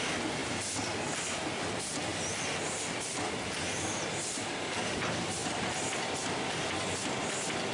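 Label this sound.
printing press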